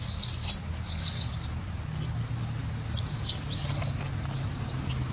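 Infant macaque giving a run of short, very high-pitched squeals, in a first cluster near the start and a second, denser one from about three seconds in. A steady low rumble runs underneath.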